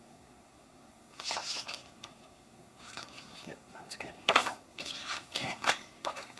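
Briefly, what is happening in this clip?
Scissors snipping through printed paper in short, scattered single cuts around a curving leaf-shaped edge.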